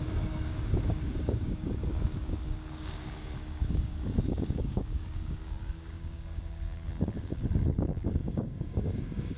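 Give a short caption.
Electric RC helicopter's brushless motor and rotor head (Scorpion HKIII-4035 500kv on 12S) finishing its spool-up.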